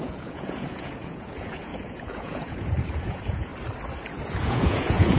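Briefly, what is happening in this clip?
Shallow surf washing at the water's edge, with wind buffeting the microphone.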